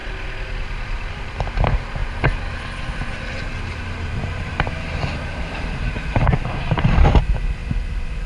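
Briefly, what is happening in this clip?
Caterpillar 259D compact track loader's diesel engine idling steadily.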